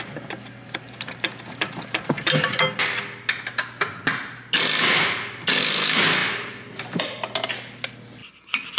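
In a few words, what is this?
impact wrench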